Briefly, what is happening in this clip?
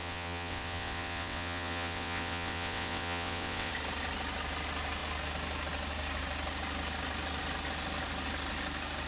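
Kia Bongo III truck's four-cylinder diesel engine idling steadily.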